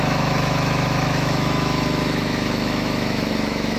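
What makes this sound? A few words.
mower engine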